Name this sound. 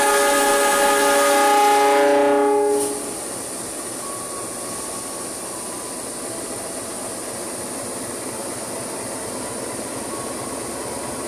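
locomotive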